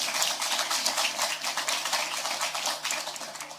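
Audience applauding, a dense patter of many hands clapping that tapers off near the end.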